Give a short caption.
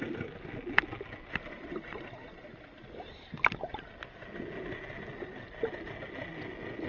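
Muffled underwater noise picked up by a submerged camera: water moving and gurgling.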